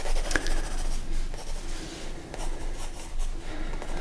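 Pencil scratching faintly across drawing paper in short, irregular sketching strokes.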